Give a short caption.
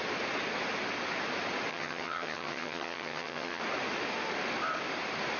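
Steady rush of running water.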